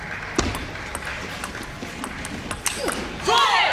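Table tennis ball being hit back and forth in a short rally, a sharp click of bat on ball or ball on table about every half second.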